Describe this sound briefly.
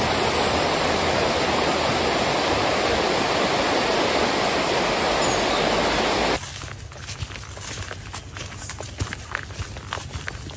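A stream rushing over rocks, a steady hiss of flowing water.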